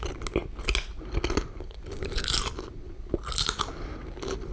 Sound effects > Objects / House appliances
Crispy tortilla chewing
Originally I wanted to record sajtostallér chewing, but at home there was no sajtostallér. So I had to reproduce with crispy baked tortilla, for a film. Recorded with a Rode NT1 microphone on Steiberg audioitnerface.
eating, tortilla, chips, chewing, eat, crunchy, biting, snack, bite, sajtostaller, chew, crunch